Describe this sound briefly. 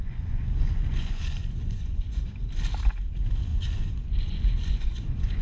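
Steady low rumbling noise of fast travel over snow on a moving camera.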